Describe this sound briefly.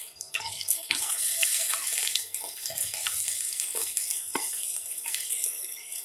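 Beef rib meat sizzling on a hot iron griddle.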